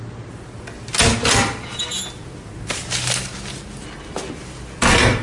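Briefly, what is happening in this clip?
A few sharp knocks or thumps over a low steady hum.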